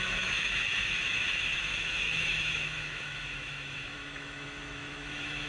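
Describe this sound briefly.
Sport motorcycle riding at road speed: the engine runs steadily under a constant rush of wind noise over a helmet-mounted microphone.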